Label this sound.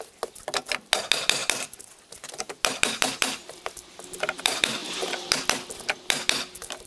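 hand tool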